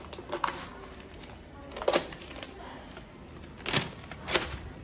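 Bubble wrap crinkling in several short crackles as a new scooter tyre is pressed down and tilted up on it, the loudest two near the end.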